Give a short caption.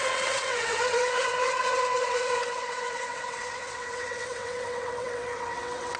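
Radio-controlled carbon-fibre racing catamaran running flat out: a steady high-pitched motor whine with overtones.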